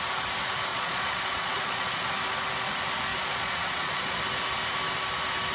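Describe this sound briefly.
Dremel rotary tool running at a steady high speed with a polishing tip, a constant whine as it buffs excess solder and gold plating off a circuit board contact pad.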